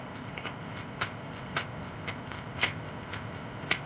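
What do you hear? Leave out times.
Close-miked chewing of a mouthful of boneless fried chicken.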